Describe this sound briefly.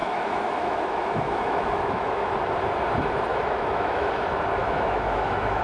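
ET2M DC suburban electric multiple unit running along the track.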